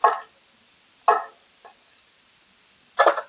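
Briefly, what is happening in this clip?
Freshly sharpened chef's knife slicing cucumbers on a wooden cutting board.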